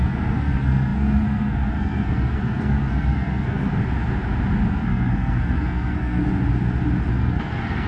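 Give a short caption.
Heavy traffic on a wide multi-lane city avenue.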